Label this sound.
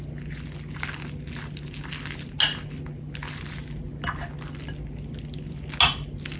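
pepper grinder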